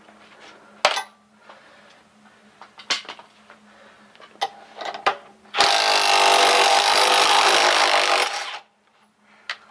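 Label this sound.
power tool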